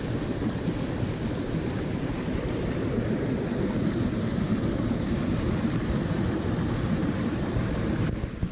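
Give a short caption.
Stream water rushing and splashing over rocks in small cascades: a steady, loud rush.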